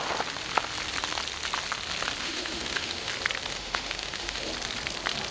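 Water falling from a splash pad's tipping-can water feature and spattering down: a steady hiss of pouring water with many scattered drips and splashes.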